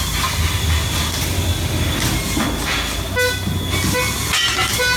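Several short warning toots from a forklift, about four in the last two seconds, the third one the loudest. Under them runs a steady low rumble of factory machinery.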